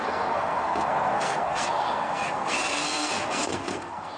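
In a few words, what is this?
power drill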